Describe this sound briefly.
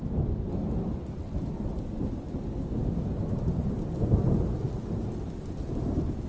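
Thunderstorm: thunder rumbling almost continuously.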